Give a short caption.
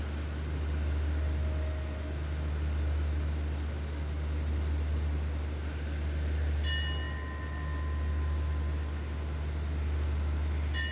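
Steady low hum of a diesel express train standing at a station platform.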